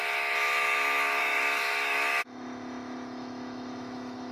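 A neighbour's electric drill running with a loud, steady whine, cutting off suddenly about halfway through; a quieter, lower steady hum continues after it.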